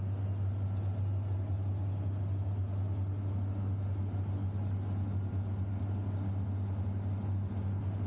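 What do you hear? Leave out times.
PET/CT scanner running a CT scan, a steady low mechanical hum.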